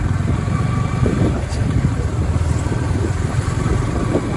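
Motorcycle running steadily at low road speed, a continuous low engine rumble.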